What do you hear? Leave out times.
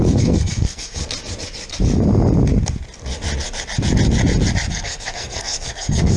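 Sandpaper rubbed by hand in quick back-and-forth strokes over a two-stroke motorcycle crankshaft, scouring rust and dirt off the steel.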